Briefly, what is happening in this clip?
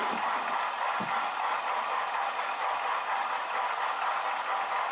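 Sound-equipped HO scale model steam locomotive running slowly, a steady mechanical train sound with a few sharp clicks.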